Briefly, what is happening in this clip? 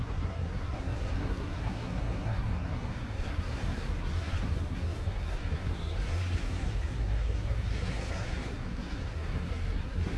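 CSX freight train of enclosed autorack cars rolling past close by: a heavy steady rumble of wheels on rail with scattered clicks at the rail joints.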